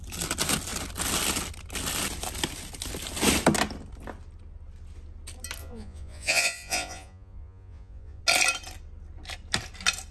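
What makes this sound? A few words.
ice cubes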